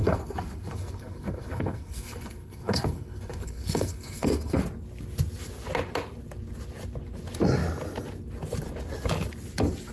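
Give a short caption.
Irregular clicks and knocks of hard plastic as gloved hands handle a 2011 Toyota Corolla's air filter housing, fitting it back together.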